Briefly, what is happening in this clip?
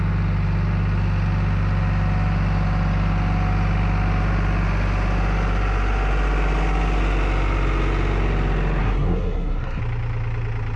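Compact tractor's diesel engine running steadily while it carries a stack of boards on its loader forks.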